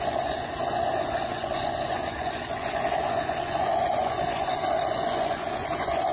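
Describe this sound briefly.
Electric Traxxas Rustler RC stadium truck running on gravel: a steady motor and drivetrain noise that starts abruptly and keeps going without a break.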